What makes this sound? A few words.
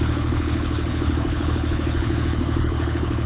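engine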